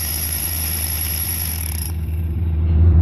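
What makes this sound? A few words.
hammer drill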